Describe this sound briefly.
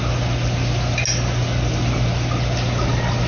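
A steady low hum.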